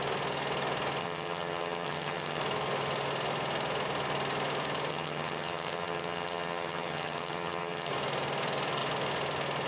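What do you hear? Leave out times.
Film projector running with a steady mechanical whir and clatter.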